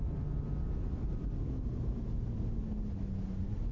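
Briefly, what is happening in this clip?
Boat's outboard motor running at speed, a steady drone mixed with wind on the microphone and water rushing past the hull.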